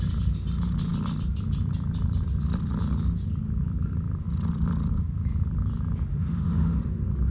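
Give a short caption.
A domestic mother cat purring steadily while nursing her newborn kittens.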